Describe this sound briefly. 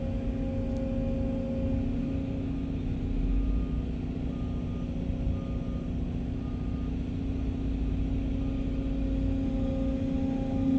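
Volvo excavator's diesel engine and hydraulics working steadily, heard from inside the cab, as it digs and swings loaded buckets of sand over a dump truck.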